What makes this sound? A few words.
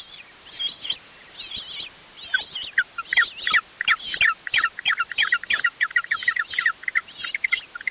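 penguin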